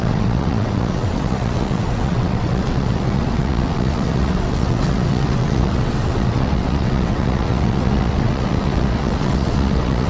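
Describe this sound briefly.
NJ Transit Multilevel bilevel coaches rolling past at close range, a steady, even rumble of wheels on rail and car bodies.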